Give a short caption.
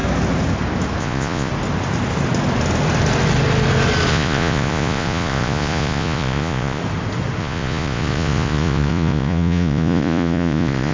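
Street traffic: a steady wash of engines and tyres.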